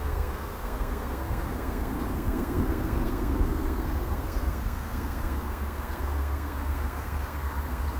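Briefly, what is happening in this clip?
Outdoor field ambience: wind rumbling on the microphone throughout, with a few faint, short bird chirps.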